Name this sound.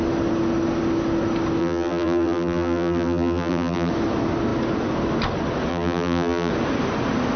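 truck engine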